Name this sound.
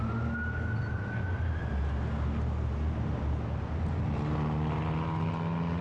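siren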